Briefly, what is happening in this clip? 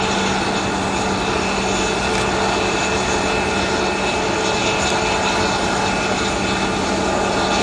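Airbus A321neo's jet engines running at taxi power as the airliner rolls along the ground, a steady whine with several held tones over a rushing noise.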